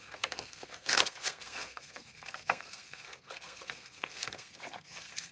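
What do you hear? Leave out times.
Paper banknotes rustling and a clear plastic binder envelope crinkling as a stack of bills is slid into it and straightened, with a few sharper crinkles standing out.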